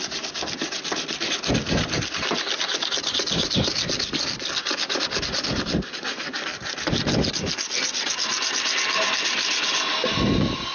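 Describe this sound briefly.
Wet-sanding an oxidised plastic headlight lens with a numbered abrasive sanding pad: a continuous scratchy rubbing, with a few short low thumps along the way. The sanding is taking off the yellowed surface layer, which washes off as yellow water until the lens comes clear.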